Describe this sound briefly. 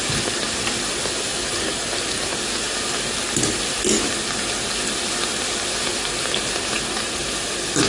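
Sesame-dough pastries deep-frying in a stainless-steel pan of hot oil: a steady sizzle.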